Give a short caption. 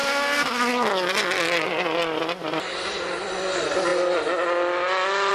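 Rally cars' turbocharged four-cylinder engines accelerating hard as they pass, one car after another. Each engine climbs steadily in pitch and drops back at the gear changes.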